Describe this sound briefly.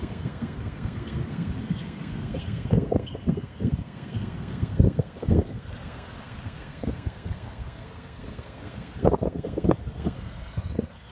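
Narrow-gauge railway coaches rolling slowly past as the train arrives, wheels rumbling on the track.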